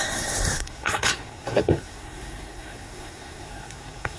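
A wooden match struck: a sharp scratch, then about a second of hiss as it flares, followed by a few light clicks.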